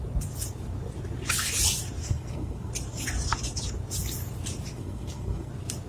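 Glossy sticker-book pages rustling and swishing as they are flipped and handled, in a series of short brushes of paper, the longest about a second in.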